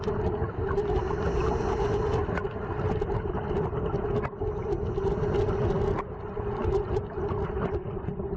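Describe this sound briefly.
Underwater sound on a scuba dive: a diver breathing through a regulator.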